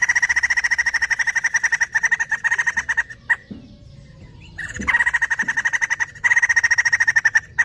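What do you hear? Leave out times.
White-crested laughingthrush (poksay jambul) calling loudly in repeated bouts of rapid, chattering laughing calls.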